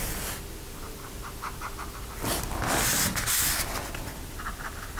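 Water brush bristles scratching lightly over watercolour paper in quick little strokes, with a louder rustle lasting about a second and a half in the middle.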